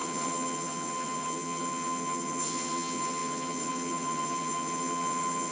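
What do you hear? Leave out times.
Automatic car wash heard from inside the car: water spray and cloth brushes washing over the body and windows, over the steady noise of the wash machinery, with a thin steady whine.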